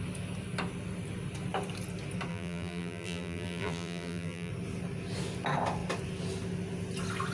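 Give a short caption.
Wooden spatula stirring potato curry in a metal pot, scraping and knocking against the pot's sides and bottom in scattered irregular knocks.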